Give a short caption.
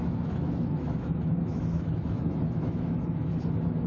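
Interior running noise of a DB class 646 (Stadler GTW) diesel multiple unit travelling along the line: a steady low drone from the traction unit mixed with wheel and rail noise, even throughout.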